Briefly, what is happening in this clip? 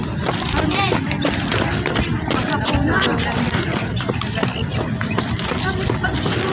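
Outdoor sounds during a walk: short knocks that fit footsteps on pavement, over a steady noisy background with faint voices and occasional animal calls.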